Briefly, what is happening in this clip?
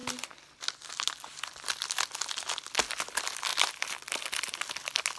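Plastic USPS Priority Mail mailer crinkling as fingers grip, pinch and pull at its sealed end, trying to tear it open by hand.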